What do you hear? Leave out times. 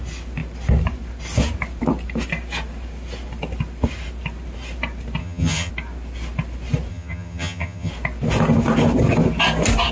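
Poodle rummaging in bed blankets: soft fabric rustling and scattered light taps and scratches from its paws and nose.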